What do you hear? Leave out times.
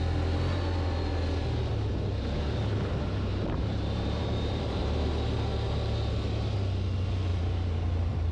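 Polaris ATV engine running under way on rough ground, its pitch rising and falling with the throttle.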